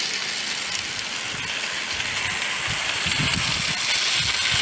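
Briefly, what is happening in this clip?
Clockwork toy locomotive and its wagons running on plastic-based model-railway track, the spring motor whirring and the wheels rattling, its spring wound only a few turns.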